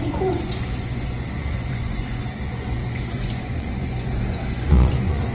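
Water running from a faucet into a sink while hands are washed under the stream, steady throughout. A low thump sounds about five seconds in.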